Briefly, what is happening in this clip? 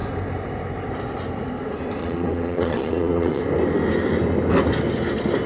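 EMD GP7 diesel-electric locomotive's 16-cylinder 567 engine running under load as it moves a heavyweight baggage car, with the car's steel wheels rumbling over the rails.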